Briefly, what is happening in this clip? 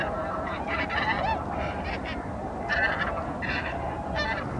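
Waterfowl calling: many short honking calls, repeated and overlapping throughout.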